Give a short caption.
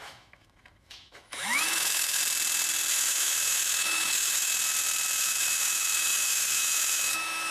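Handheld rotary power tool spinning an abrasive wheel against the steel of an old adjustable wrench, grinding and polishing off rust.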